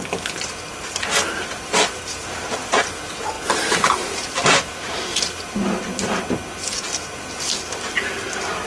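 Scattered light clicks and knocks of steel gears and shafts being handled and settled into a BSA three-speed motorcycle gearbox casing, with a sharper click about four and a half seconds in.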